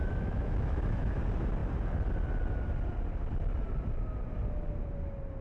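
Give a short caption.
2022 Zero SR electric motorcycle accelerating hard in sport mode.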